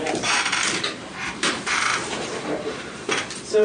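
Low conversation around a meeting table in a small room, mixed with papers rustling and being handled, and a few light knocks.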